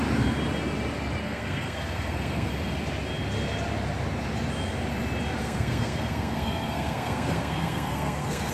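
City street traffic: cars driving through an intersection over a steady rumble of road noise.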